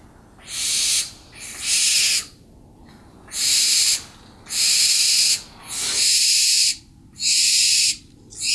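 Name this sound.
owl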